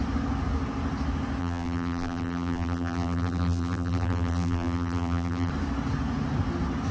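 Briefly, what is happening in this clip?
Fairground ride machinery running: a loud, steady mechanical drone with a constant low hum that does not change.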